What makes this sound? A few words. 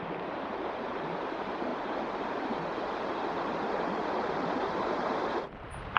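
stream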